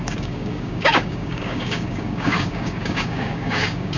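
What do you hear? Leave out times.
A steady low hum, with scattered clicks and knocks from footsteps and handling.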